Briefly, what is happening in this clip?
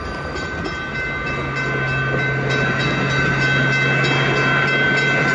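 LEGO train running along plastic track: a steady motor whine with regular clicks of wheels on track, growing louder as it passes close.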